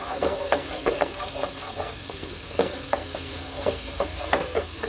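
Ginger-garlic paste and green chillies sizzling in hot peanut oil in a non-stick pan while a wooden spatula stirs them, with irregular scrapes and taps of the spatula against the pan over the steady frying hiss.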